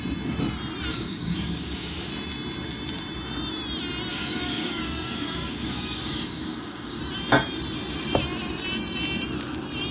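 A hoverfly caught in a spider's web buzzing its wings in repeated bursts of a second or more, the high buzz wavering in pitch as it struggles in the web. Two short knocks about two-thirds of the way through.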